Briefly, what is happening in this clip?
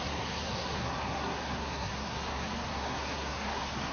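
De Havilland Canada DHC-6 Twin Otter's twin PT6A turboprop engines heard from inside the cockpit, running steadily at taxi power with a low propeller hum and a high turbine whine.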